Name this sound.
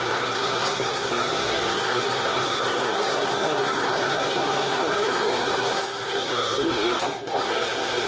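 milling machine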